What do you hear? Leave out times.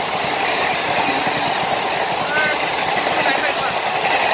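Indian Railways WAP-4 electric locomotive sounding its horn in several long blasts.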